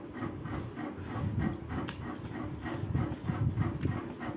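A person chewing a mouthful of rice with the mouth open: wet lip smacks and mouth sounds at about three a second.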